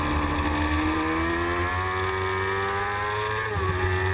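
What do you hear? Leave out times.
Racing motorcycle engine at full speed, recorded onboard, its pitch climbing and falling as the rider accelerates, shifts and brakes through corners.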